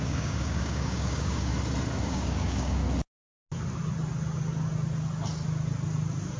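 Steady, loud outdoor background noise with a low, even hum, broken by a half-second of silence at an edit a little over three seconds in.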